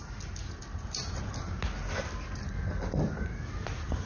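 Metal links of a replica Leatherman Tread multi-tool bracelet clicking and clinking as it is handled and set down: a few sharp ticks over faint handling noise, the loudest about three seconds in.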